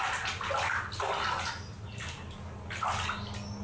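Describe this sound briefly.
Water sloshing and splashing in a plastic basin as hands scoop and rub water over a baby monkey being bathed, in a run of irregular splashes.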